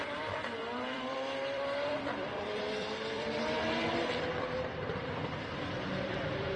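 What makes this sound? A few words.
race car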